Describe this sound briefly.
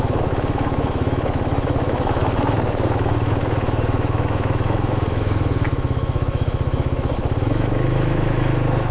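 KTM Duke 390's single-cylinder engine running steadily while the bike is ridden along.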